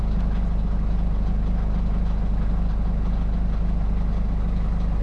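Mercedes Vito W638 diesel engine idling steadily, heard from inside the cab. It has been preheated by coolant and oil-pan heaters, so it sits at normal idle with no raised cold-start warm-up idle.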